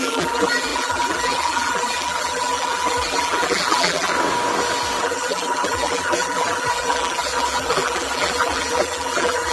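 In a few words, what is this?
hand mixer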